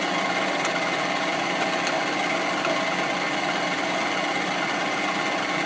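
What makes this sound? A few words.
milling machine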